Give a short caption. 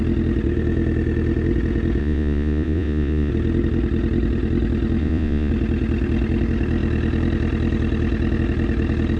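2008 Yamaha R6's inline-four engine idling steadily through an Akrapovic megaphone exhaust.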